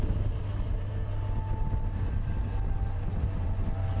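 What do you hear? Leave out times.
Yamaha XJ6 Diversion motorcycle's inline-four engine running at a steady pace under way, mixed with heavy wind rush on the microphone.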